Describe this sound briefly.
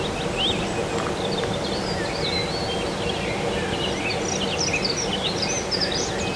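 Wild birds singing in the background, short high chirps and trills coming on and off throughout, over a faint steady hum.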